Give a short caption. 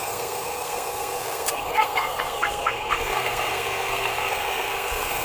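Huina RC excavator's electric motors whirring as the boom, arm and bucket work, the pitch swooping up and down each time a motion starts and stops, over a steady hum.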